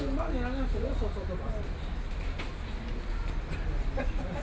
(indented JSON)
{
  "title": "Penglai Park, Shanghai - Playing cards",
  "date": "2013-11-27 12:50:00",
  "description": "Very cold weather, Many people hide behind the wall cards, Binaural recording, Zoom H6+ Soundman OKM II",
  "latitude": "31.21",
  "longitude": "121.49",
  "altitude": "8",
  "timezone": "Asia/Shanghai"
}